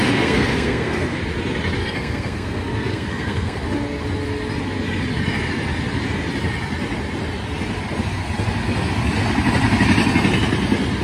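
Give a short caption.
Express train of LHB passenger coaches running past at speed: a continuous rush and rumble of wheels on rail with some clickety-clack, swelling and easing as the coaches go by.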